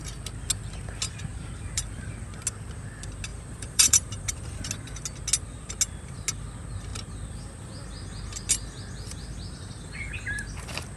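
Scattered light clicks and clinks of steel scissors being handled, a loud double click about four seconds in, over a steady faint high-pitched hum. A few short bird chirps come between about eight and a half and ten and a half seconds in.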